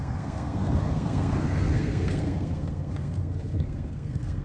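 A car passing by, its noise swelling to its loudest about two seconds in and then fading, over a steady low traffic rumble.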